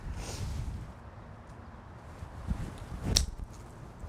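A single sharp click of a golf iron striking the ball about three seconds in, over a low rumble of wind on the microphone.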